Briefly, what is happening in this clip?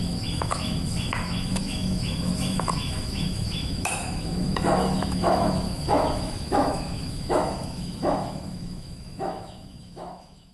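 A spoon stirring a thick flour-and-water batter in a glass bowl.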